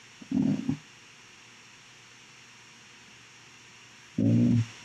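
Two brief, low, wordless hums or grunts from a man's voice, one about half a second in and one near the end, with silence between them.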